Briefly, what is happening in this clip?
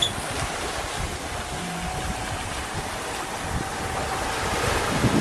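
Sailing yacht moving under sail: water rushing and splashing along the hull, with wind noise on the microphone rising and falling.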